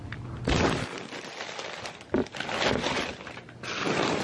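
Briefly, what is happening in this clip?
Packaging crinkling and rustling in several irregular bursts as things are handled and packed into a box.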